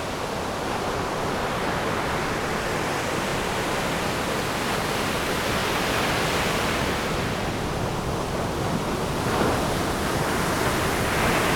At the beach, Sound of the waves, Zoom H6 M/S, Rode NT4